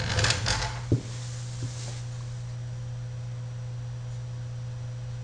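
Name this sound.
hum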